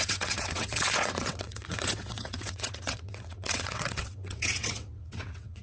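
A hockey card pack's wrapper being torn open and crinkled by hand, a run of rustling and tearing that is loudest about a second in and dies away after about five seconds.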